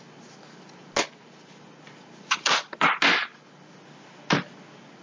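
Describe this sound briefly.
A deck of tarot cards being shuffled and handled: short papery swishes and a few sharp clicks in three quick clusters, with quiet gaps between.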